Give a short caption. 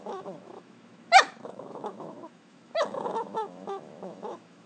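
Three-month-old Boston Terrier puppy growling and barking: stretches of growling broken by about five short, sharp barks.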